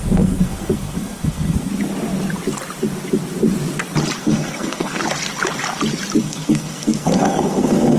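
Scattered light knocks and clicks of fishing gear being handled in a kayak, with a louder rustling stretch near the end as a landing net is lifted.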